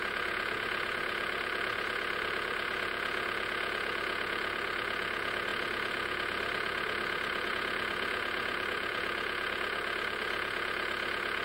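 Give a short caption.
An engine idling, a steady drone that does not change in pitch or level.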